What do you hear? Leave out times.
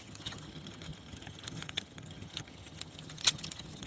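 Small campfire of bark tinder under a stick teepee catching, crackling with irregular sharp pops and snaps.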